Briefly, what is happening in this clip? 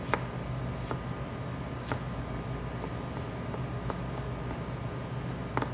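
Chef's knife slicing and chopping an onion on a plastic cutting board.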